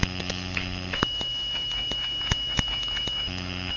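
A steady high-pitched whine and a low hum from the recording setup, with a few short, faint clicks of a computer keyboard and mouse as a page number is typed in.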